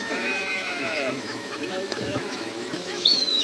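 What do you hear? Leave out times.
Livestock camp ambience: farm animals calling, with bleats among them, over a background of people's voices.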